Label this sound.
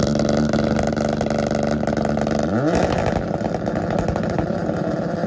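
rally car engine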